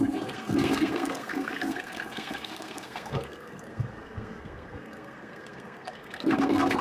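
Toilet flushing. A loud rush of water fades over the first three seconds, a second loud gush comes about six and a half seconds in, and then a quieter steady hiss follows.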